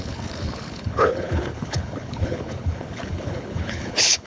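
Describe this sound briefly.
Rumbling wind buffeting the microphone.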